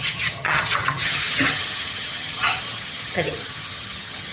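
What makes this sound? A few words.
mortar and pestle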